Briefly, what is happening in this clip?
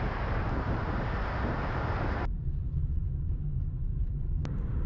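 A car driving at speed: loud wind and road hiss from beside the open window.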